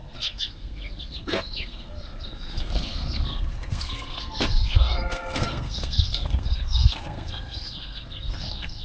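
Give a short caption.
Small birds chirping over and over.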